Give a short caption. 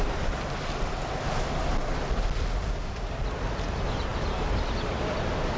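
Wind buffeting the microphone over a steady low rumble.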